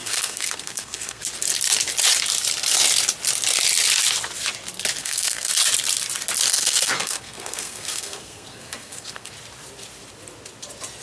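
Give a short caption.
Trading-card pack wrappers being torn open and crinkled.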